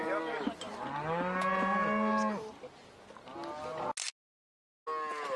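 Several cattle mooing, their calls overlapping and sliding up and down in pitch. The sound cuts out briefly at the start and again for a moment about four and a half seconds in.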